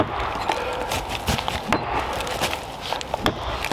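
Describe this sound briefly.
A Rinaldi Calabria axe, its edge freshly filed to a flatter profile, chopping into a felled tree trunk.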